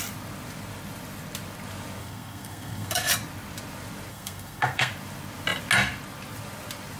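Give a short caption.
Chef's knife slicing spring onion on a wooden cutting board.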